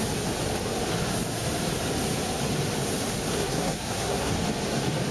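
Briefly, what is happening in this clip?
Running noise of a narrow-gauge train, heard from aboard a moving carriage: a steady rumble and rush of wheels on the rails and passing air.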